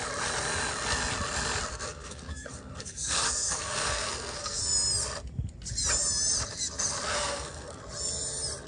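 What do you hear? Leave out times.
Small electric motor and gearbox of a radio-controlled panel-truck crawler whining, its pitch wavering with throttle.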